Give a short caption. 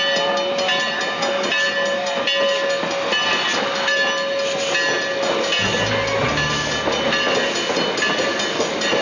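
Narrow-gauge steam train running: a steady whistle tone over steam hiss, with rapid, evenly spaced clicking throughout.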